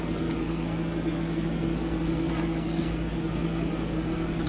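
Steady machine hum with a hiss, holding two low tones without change, with a few faint light clicks of small tools being handled on a workbench.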